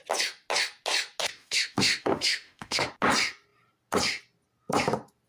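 Green begleri beads swung and flipped by hand, knocking in quick, uneven strokes about two to three a second, with short pauses in the second half. This is a test of whether the glued repair to the cord holds.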